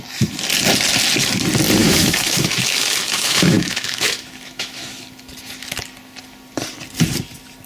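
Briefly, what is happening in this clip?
Packaging crinkling and rustling while the plastic hose, handle and nozzle of a vacuum cleaner are handled, with scattered light clicks and knocks of plastic parts.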